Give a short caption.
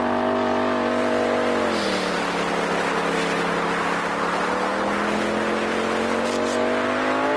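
Straight-piped 2018 Polaris RZR Turbo S's turbocharged twin-cylinder engine under hard acceleration, heard from the cab.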